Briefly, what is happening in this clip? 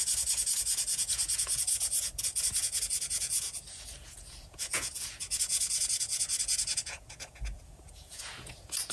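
Alcohol blender marker tip scrubbing over Inktense pencil on coloring-book paper to activate the color, a scratchy rubbing that comes in spells with quieter pauses.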